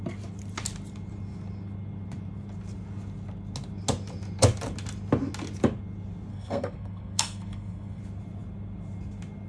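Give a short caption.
Steady low hum with scattered light clicks and knocks, in small clusters.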